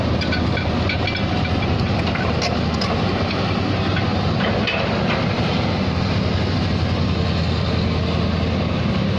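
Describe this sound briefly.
Hyundai Robex 220-9SH crawler excavator's diesel engine running steadily under working load as the machine digs.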